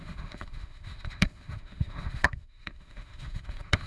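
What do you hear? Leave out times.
Scott Genius 740 full-suspension mountain bike descending a dirt trail strewn with dry leaves: tyres rumbling and crackling over dirt and leaves.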